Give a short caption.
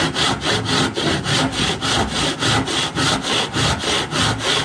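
Hand saw cutting through a pale wooden block in quick, even back-and-forth strokes, each stroke a dry rasp of the teeth through the wood.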